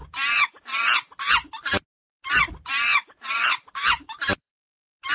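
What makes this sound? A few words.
animal calls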